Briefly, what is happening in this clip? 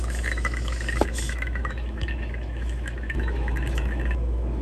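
Water being poured onto ground coffee in a single-use paper drip filter over a paper cup, trickling and dripping as the coffee brews. A steady low hum runs underneath, with a couple of light clicks.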